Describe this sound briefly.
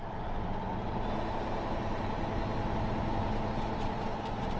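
Straight-piped Caterpillar 3406E straight-six diesel truck engine pulling hard under a heavy load, with a turbo whine over the exhaust note.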